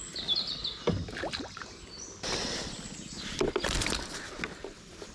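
Splashing and knocks from a freshly landed pike thrashing, with a cluster of loud sharp knocks a little before the middle and a few short high chirps near the start.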